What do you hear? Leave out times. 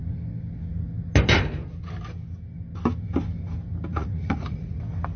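Glass clinks and knocks from a large glass canister jar.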